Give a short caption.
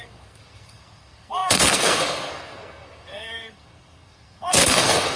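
Honor guard firing a three-volley rifle salute.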